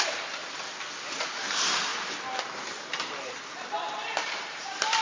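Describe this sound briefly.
Ice hockey play in an indoor rink: a scatter of sharp cracks and knocks from sticks, puck and bodies hitting the boards.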